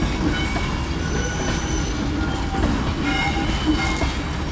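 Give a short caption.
Freight train of intermodal wagons rolling slowly past, with a steady low rumble and many short high-pitched wheel squeals, plus scattered clicks from the wheels over the rail joints.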